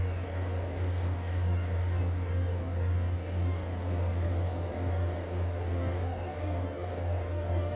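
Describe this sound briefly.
JR KiHa 40-series diesel railcar pulling away from the platform, its diesel engine running under power with a deep steady drone.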